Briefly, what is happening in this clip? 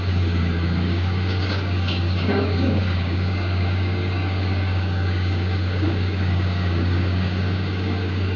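Diesel engine of a large BEML hydraulic mining excavator running under load as the machine digs into broken rock: a loud, steady deep drone with almost no change.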